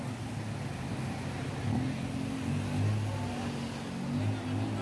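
Tuk-tuk engine running as it drives through traffic, its note rising and falling with the throttle, over general street traffic noise.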